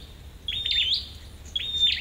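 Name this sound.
flowerpecker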